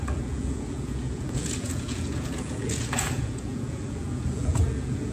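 Handling sounds at a blender jar over a steady low hum: a scoop scraping about two and a half seconds in and a single knock near the end as ingredients go into the jar.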